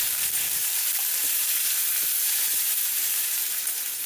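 Chopped onions and crushed garlic sizzling in hot oil in a stainless steel kadhai, stirred with a slotted spatula that scrapes and ticks against the pan a few times.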